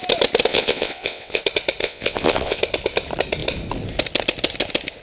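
Paintball markers firing rapid strings of shots, many pops a second, which thin out and stop near the end.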